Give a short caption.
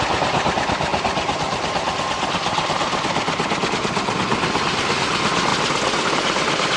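Kaman K-MAX helicopter's intermeshing twin rotors beating in a fast, continuous chop, with a steady whine underneath.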